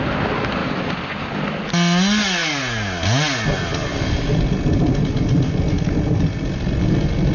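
Chainsaw on a Logosol F2 chainsaw mill cutting lumber from a log. About one and a half seconds in, its engine pitch falls away and then climbs sharply back up, and it runs on under load.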